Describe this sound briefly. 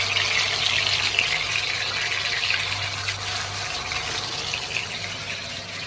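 Curd-marinated fish pieces sizzling as they fry in hot mustard oil in an aluminium kadai.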